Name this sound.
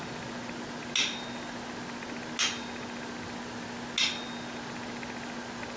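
relay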